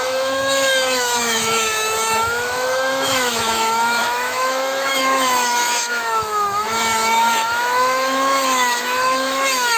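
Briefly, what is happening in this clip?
Electric hand planer running as it is pushed back and forth along a wooden board, planing the surface smooth; its whine sags and recovers with each pass as the blades bite into the wood.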